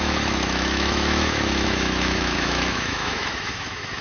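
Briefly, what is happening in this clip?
Small engines of modified lawn tractors running and revving as they drive through mud, the pitch rising and falling.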